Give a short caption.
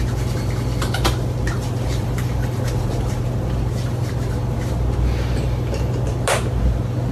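Hands rubbing together as they work in hand sanitiser, faint over a steady low room hum.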